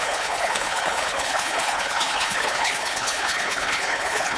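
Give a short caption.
Air-cooled flat-four engine of a 1978 Volkswagen Brasília fitted with two carburettors, idling steadily, with a fast, light ticking over the running.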